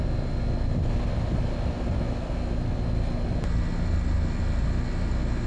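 Newly installed Trane heat pump outdoor unit running at start-up: a steady low hum from the compressor with the rush of the condenser fan. A light click comes about three and a half seconds in.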